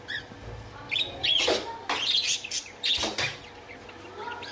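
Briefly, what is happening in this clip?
A flock of budgerigars and cockatiels chirping and calling in an aviary.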